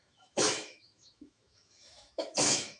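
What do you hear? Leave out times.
Marker writing on a whiteboard: faint scratches and small squeaks of the felt tip on the board.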